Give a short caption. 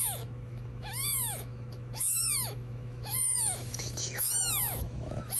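Newborn black British Shorthair kitten mewing over and over.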